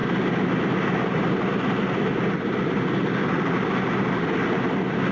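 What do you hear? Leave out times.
Westland Sea King helicopter's twin turbine engines and main rotor running steadily.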